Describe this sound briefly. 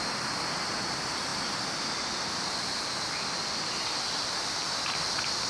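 Camera-trap recording of outdoor forest ambience.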